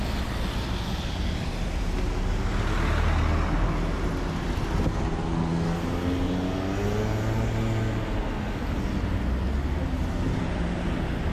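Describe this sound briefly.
Street traffic: motor vehicles driving past close by, their engines rising and falling in pitch.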